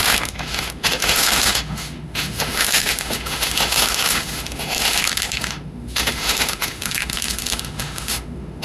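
Parchment paper crinkling as hands press and smooth it into a metal baking tray, in irregular bursts with a couple of short pauses.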